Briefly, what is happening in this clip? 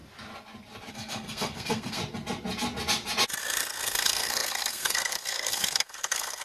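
A blade scraping sticky double-sided-tape adhesive residue off an aluminium saw guide rail in quick repeated strokes.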